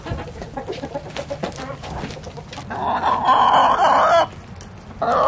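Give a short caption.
A flock of chickens clucking.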